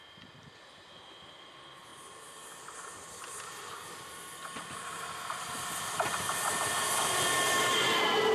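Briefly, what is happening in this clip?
DB class 442 Bombardier Talent 2 electric multiple unit approaching and passing at speed.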